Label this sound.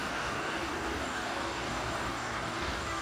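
engine room machinery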